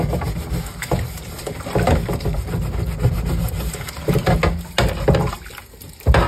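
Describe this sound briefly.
Hands scrubbing a plastic air fryer basket and its crisper plate with a sponge in soapy water in a stainless-steel sink, water sloshing and splashing in uneven bursts.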